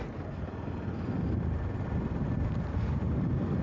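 Motorcycle riding along at a steady speed: engine and road rumble with wind buffeting the bike-mounted microphone.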